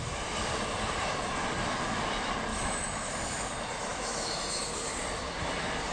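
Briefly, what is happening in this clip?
Container wagons of a freight train rolling past at speed: a steady rumble and roar of steel wheels on rail, with brief high wheel squeals now and then.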